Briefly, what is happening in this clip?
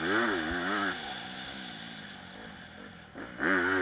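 2018 Honda CRF250 single-cylinder four-stroke motocross engine, heard from on board, revving hard and backing off again and again as it is ridden round the track. Its pitch climbs and drops with each throttle opening and gear change, with several long loud full-throttle pulls between quieter off-throttle stretches.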